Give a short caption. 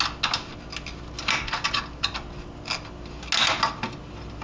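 Irregular light clicks and knocks of gloved hands handling plastic and metal parts in a car's engine bay.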